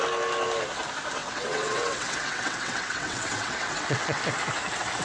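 Model steam locomotive's whistle sounding from its tender, a chord of several tones: one long blast, then a short one, over the steady rolling of the train on the track. A quick run of sharp clicks comes about three and a half seconds in.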